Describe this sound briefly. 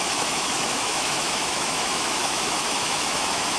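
Shallow stream water flowing and splashing over rocks in a steady rush.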